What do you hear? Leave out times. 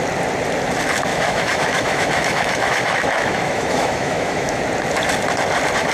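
River gravel rattling in a plastic gold-panning classifier sieve as it is shaken over a bucket, in repeated bursts of rapid clicking, sifting the fines out of the pay dirt for the sluice. A steady rush of river water runs underneath.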